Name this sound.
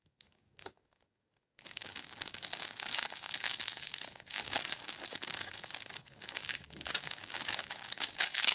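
plastic wrapper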